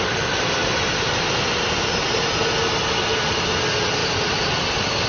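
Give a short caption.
Jet engines of F-22 Raptors running on the flightline: the Pratt & Whitney F119 turbofans give a loud, steady roar with high whining tones.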